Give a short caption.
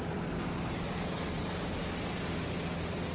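A four-wheel-drive off-road vehicle's engine running steadily under load as it drives through deep floodwater, with water rushing and spraying against the body and windscreen.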